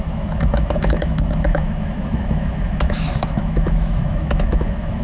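Typing on a computer keyboard: irregular clusters of key clicks, with a steady low hum underneath.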